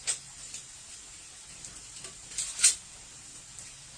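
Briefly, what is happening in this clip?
Kitchen handling noises: one sharp knock.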